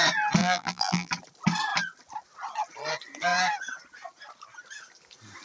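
Domestic geese honking: a long call falling away at the start, then a run of short honks close together, thinning out over the last few seconds.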